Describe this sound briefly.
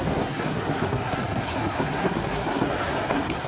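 MD 500 light helicopter running at full rotor speed and lifting off, a loud steady rotor chop with engine whine underneath.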